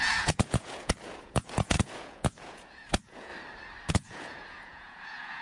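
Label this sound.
shotgun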